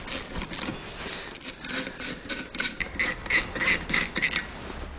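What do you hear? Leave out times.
Hand ratchet and socket clicking at an engine's flywheel nut.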